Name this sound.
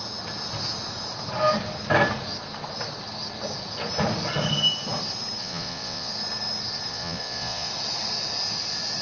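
grapple truck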